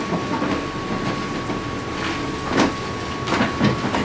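Room noise as people shuffle and move about: a few scattered knocks and bumps in the second half, over a steady faint high-pitched hum.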